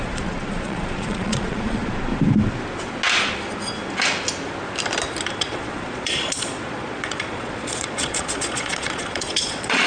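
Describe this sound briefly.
A 12 mm wrench working the bolts of a driveshaft's rear U-joint flange: two runs of rapid, even ratcheting clicks, with metal clinks of the wrench and a jammed screwdriver against the joint and several louder knocks.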